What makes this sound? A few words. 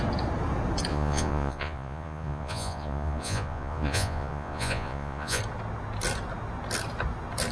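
ratchet wrench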